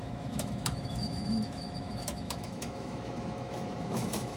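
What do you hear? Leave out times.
APW Wyott conveyor toaster running: a steady mechanical hum with scattered clicks and rattles from its moving wire belt.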